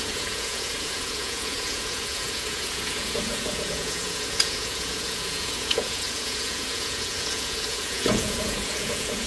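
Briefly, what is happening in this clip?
Oxtails and sautéed onion sizzling steadily in a pot as they are stirred, with scattered knocks and clinks of a utensil against the pot.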